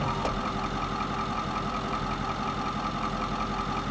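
A steady mechanical motor hum, like an engine idling, with a faint regular pulse and one small tick about half a second in.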